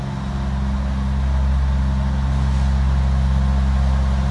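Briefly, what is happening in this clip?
Matheran Hill Railway narrow-gauge diesel locomotive running past close by, its engine a steady low rumble.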